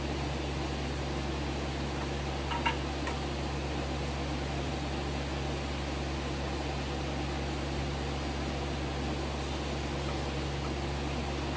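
Steady mechanical hum with a low drone and an even hiss, like a running fan or air conditioner, with one faint click about two and a half seconds in.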